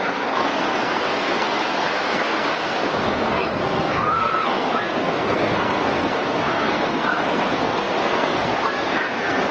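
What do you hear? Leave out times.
Ocean surf breaking and washing in, a steady loud rush.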